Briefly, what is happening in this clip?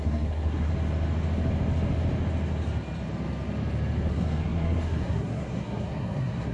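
Caterpillar C13 ACERT diesel engine of a NABI transit bus, heard from inside the bus, pulling under load.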